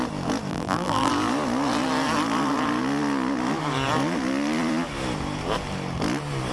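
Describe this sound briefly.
Motocross dirt bike engine heard close up from the rider's helmet camera, revving up and down over and over as the rider accelerates, shifts and backs off the throttle.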